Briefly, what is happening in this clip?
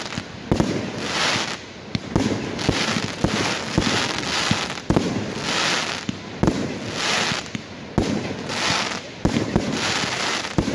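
Aerial firework shells launching and bursting in quick succession.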